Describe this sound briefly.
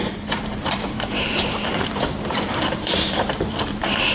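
Irregular sharp clicks and light knocks with faint rustling, from a hand and a wrench working on bolts inside a Corvette C7's plastic rear fender-vent housing.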